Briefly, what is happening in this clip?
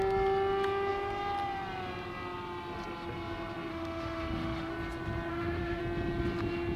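Small single-cylinder combustion engine of a radio-controlled model airplane buzzing steadily overhead in one high, even drone.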